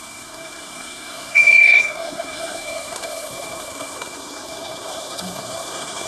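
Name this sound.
steam whistle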